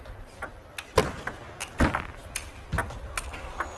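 Table tennis ball clicking off bats and the table during a rally: a string of sharp, irregular clicks, the loudest about a second and two seconds in, then quicker ones roughly every half second.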